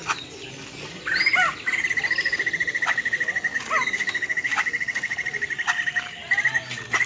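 Caged white-crested laughingthrush calling: a few short gliding notes, then a fast, even trill of rapidly repeated notes that runs for about five seconds before stopping.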